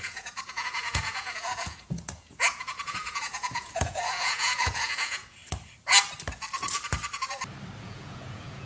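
A pit bull-type dog giving long, wavering, high-pitched cries that sound like a goat bleating, with sharp clicks between them. The cries stop about seven and a half seconds in, leaving a low steady hum.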